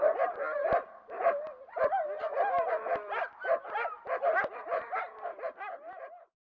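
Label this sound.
dog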